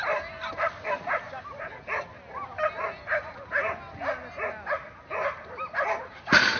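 A dog barking over and over, about two or three short barks a second. Near the end, one sharp loud bang as the agility teeter board slams down.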